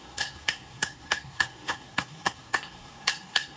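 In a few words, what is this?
hammer on anvil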